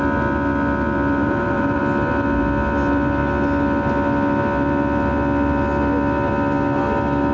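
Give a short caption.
Airbus A320 jet engines at climb power, heard inside the cabin: a steady drone and rush of air with several steady whining tones held over it.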